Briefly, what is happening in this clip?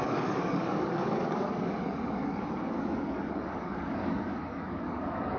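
Formation of Aermacchi MB-339 jet trainers, each with a single turbojet, flying over: a loud steady jet roar.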